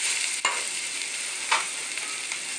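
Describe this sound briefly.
Snail meat frying with masala in a metal pan, a steady sizzle throughout.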